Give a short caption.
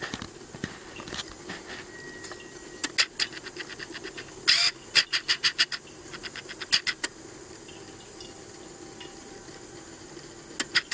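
Home copper bubble-cap column still running.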